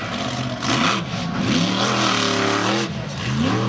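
Grave Digger monster truck's supercharged V8 engine revving hard in repeated surges, pitch rising and falling several times and held high for about a second midway, as the truck stands up on the crushed cars and drives off.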